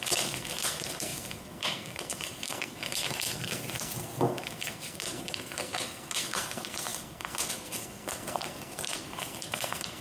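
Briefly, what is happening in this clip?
A sheet of kraft paper being folded and creased by hand: irregular crinkling and crackling, with frequent sharp snaps as folds are pressed in.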